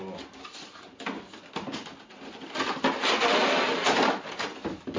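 Clear plastic blister packaging crinkling and crackling as it is pulled out of a cardboard box and handled, with scattered clicks and scrapes. The loudest stretch of crackling starts about three seconds in and lasts over a second.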